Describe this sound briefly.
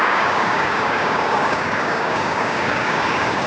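Car driving at speed on a multi-lane road: steady tyre and road noise with surrounding traffic.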